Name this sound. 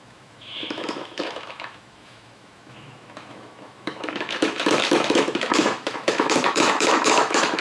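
spoon stirring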